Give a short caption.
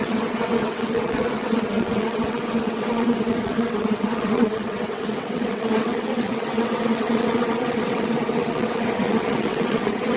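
Many honey bees buzzing at a hive entrance: a steady hum of wingbeats that carries throughout.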